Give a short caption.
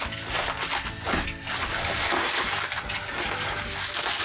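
Bubble-wrap plastic crinkling and crackling as hands grip and pull at it, in irregular loud bursts.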